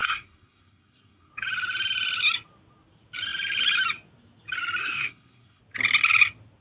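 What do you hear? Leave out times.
Recorded civet calls used as a hunting lure.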